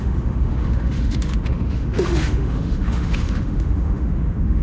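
Shallow water sloshing and splashing in a few short bursts as someone wades through it, over a steady low rumble of wind on the microphone.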